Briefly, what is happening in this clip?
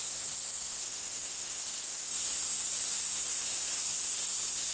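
Compressed air hissing loudly and steadily out of the opened relief valve on a Soilmoisture 0505 air compressor, bleeding the tank pressure down so the compressor will cut back in.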